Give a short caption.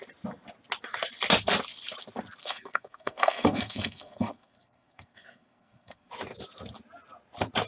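Plastic shrink wrap being torn and crumpled off a sealed trading-card box, with the cardboard box being handled.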